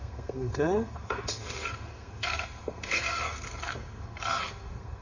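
A spoon scraping and stirring through a thick fava bean curry in a pan, in about four short rasping strokes.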